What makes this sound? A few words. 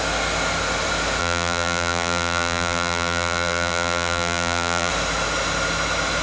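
heat gun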